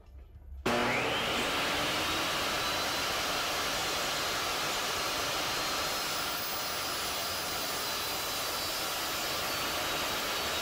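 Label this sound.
table saw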